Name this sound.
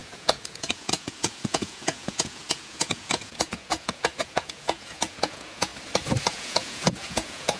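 wood chopping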